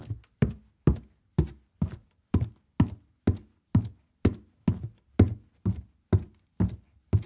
Footsteps Walking On Wooden Floor Fast Pace
Asphalt, Boots, Clothing, Concrete, Fabric, fast-pace, fast-speed, Floor, Foley, Footsteps, Hard-Floor, Hardwood-Floor, Heels, High-Heels, Man, Quiet, Running, Shoes, Sneakers, Staggering, Trainers, Trousers, Walk, Walking, Woman, Wood, Wooden, Wooden-Floor